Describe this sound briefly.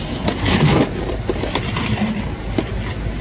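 Ski-slope ambience.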